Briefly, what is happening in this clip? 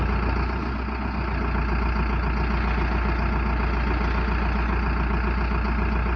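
Mobile crane's diesel engine running steadily while the crane holds a lifted water tank, with a few brief knocks along the way.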